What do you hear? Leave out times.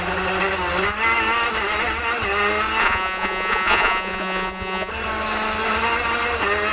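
Intrepid-TM 125cc two-stroke gearbox kart engine at racing speed, its pitch climbing several times and dropping back briefly between climbs as it accelerates and shifts.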